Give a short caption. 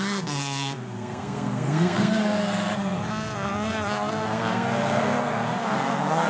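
Several small autocross cars racing on a dirt track, their engines revving hard and lifting off through the corners.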